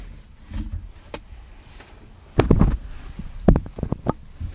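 Handling noise from a microphone being picked up or adjusted: a cluster of sharp thumps and clicks about two and a half seconds in, and another a second later, over a quiet room.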